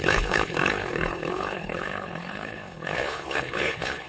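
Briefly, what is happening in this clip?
Dirt bike engine revving up and down.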